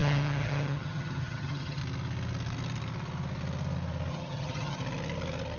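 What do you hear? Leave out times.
Vehicle engine running steadily.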